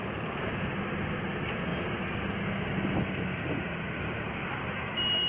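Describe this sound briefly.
Heavy diesel engines of a stuck trailer truck and the mobile crane towing it running hard under load, a dense steady drone.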